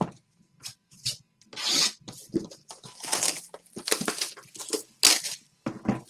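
Plastic shrink wrap crinkling and tearing as it is pulled off a cardboard trading-card box by hand, in a run of irregular rustling bursts.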